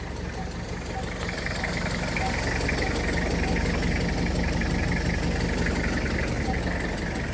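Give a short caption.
Toyota Qualis engine running steadily at low speed as the vehicle creeps along, a low even hum.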